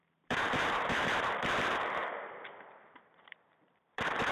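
Semi-automatic pistol fired close to the microphone in rapid strings of shots. The first string starts about half a second in and dies away over the next two seconds, and a second fast string begins near the end. The shots are very loud.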